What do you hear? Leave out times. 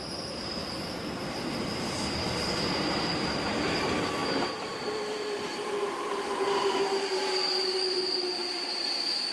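JR 205 series 5000-subseries electric train running into a station and slowing. Its traction motors whine in several tones that fall steadily in pitch as it brakes, over rail noise and a steady high wheel squeal.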